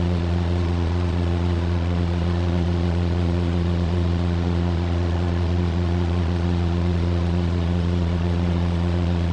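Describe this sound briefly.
Cessna 150's four-cylinder Continental O-200 engine and propeller running at a steady, loud drone, heard inside the small cabin as the plane rolls down the runway and climbs away.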